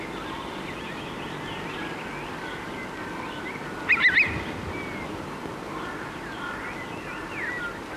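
Chickadee calling: a quick burst of three loud notes about three and a half seconds in, over faint scattered chirps.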